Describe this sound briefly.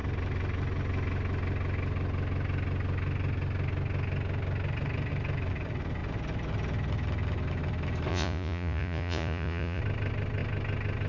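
Scattered knocks and clicks.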